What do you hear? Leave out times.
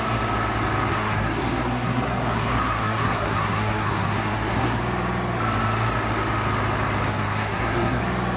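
Swaraj 855 tractor's three-cylinder diesel engine running under heavy load as it tows loaded sugarcane trailers through deep mud.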